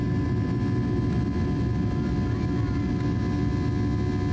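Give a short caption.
Inside the cabin of a Boeing 737-800 at takeoff thrust.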